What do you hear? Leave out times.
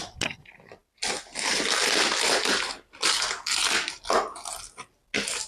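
Fresh banana leaves rustling and crinkling in irregular bursts as they are folded and pressed down into a steel pot to cover the food and seal in the steam.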